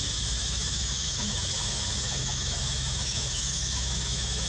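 A chorus of insects buzzing steadily and high-pitched over a low steady rumble.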